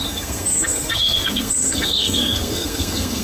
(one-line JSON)
{"title": "Parco Naturale Regionale Litorale di Punta Pizzo e Isola di Sant'Andrea, Italie - 30 minutes of sound pollution", "date": "2014-10-29 16:30:00", "description": "Acoustic Ecology:\n30 minutes of sound pollution (raw field recording)@ Parco Naturale Regionale Litorale di Punta Pizzo e Isola di Sant'Andrea, Italie\nZoom H4n (sorry !..)\n+ DPA 4060", "latitude": "39.99", "longitude": "18.01", "altitude": "6", "timezone": "Europe/Rome"}